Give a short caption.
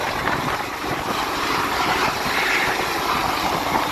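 Search-and-rescue helicopter hovering alongside, its rotors and engines making a steady rushing noise while a stretcher is winched up.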